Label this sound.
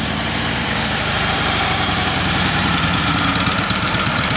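motorcycle engine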